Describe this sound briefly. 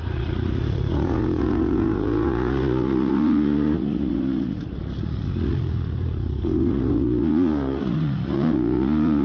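Motocross dirt bike engine revving up and dropping back again and again as the throttle is opened and closed around the track, heard close up from an on-bike camera.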